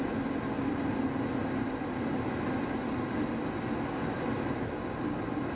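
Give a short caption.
Mercedes-Benz W124 being driven: a steady mix of engine and tyre-and-road noise, even in level throughout.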